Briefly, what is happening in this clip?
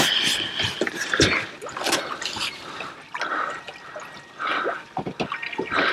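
Water lapping and dripping against the hull of a small fishing boat, with irregular light clicks and knocks.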